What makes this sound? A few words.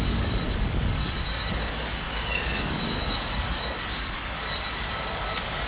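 engine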